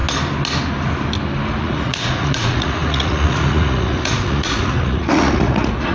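Sharp metal clinks and knocks at irregular intervals, about ten in all, the sharpest about one and a half seconds in, from steel gears and a rod being worked on a GB40 gearbox main shaft during assembly.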